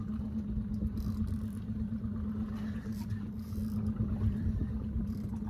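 Boat motor running with a steady hum, along with a low, gusty rumble of wind on the microphone; it cuts in abruptly at the start.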